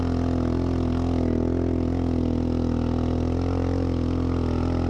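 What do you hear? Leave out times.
Linhai 400S Dragonfly ATV engine running at a steady speed.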